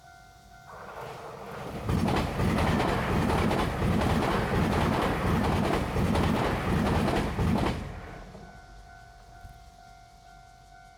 Jiadong Rd., Bade Dist. - the ground 3
Next to the railroad track, Cicada and Traffic sound, for World Listening Day 2017
Zoom H2n MS+XY
18 July 2017, ~16:00